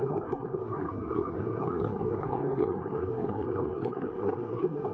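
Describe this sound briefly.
Steady, muffled underwater rumble with gurgling. Air bubbles stream from sea-walker diving helmets that are fed by a surface air hose.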